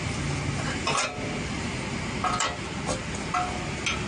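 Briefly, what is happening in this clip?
Small spanner working a rusty bolt on a metal number plate, with irregular sharp metallic clicks and taps as it slips and knocks against the plate, over a steady low engine hum.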